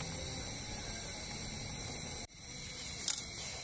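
Steady hiss of a camp stove with margarine and palm sugar cooking in the pot, under a constant high insect drone. The sound drops out for an instant about two and a half seconds in, and a single light click comes soon after.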